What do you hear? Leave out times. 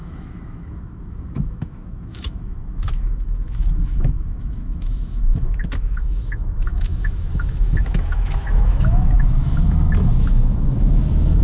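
Cabin sound of a Kia Sorento hybrid's 1.6 turbocharged four-cylinder petrol engine pulling the car up to speed, with tyre and road noise on a wet road.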